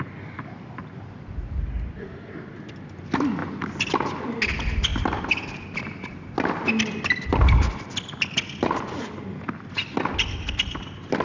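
Tennis rally on an indoor hard court. Racquet strikes and ball bounces come as sharp pops at an irregular pace, starting about three seconds in, with sneakers squeaking on the court surface.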